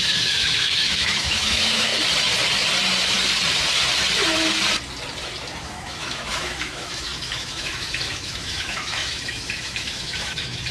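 Hot oil sizzling in a wok as a whole fish fries, a dense, steady hiss that drops suddenly to a softer sizzle about four and a half seconds in.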